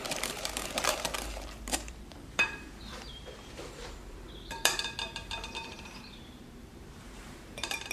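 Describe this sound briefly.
Wire whisk beating butter and egg in a glass mixing bowl.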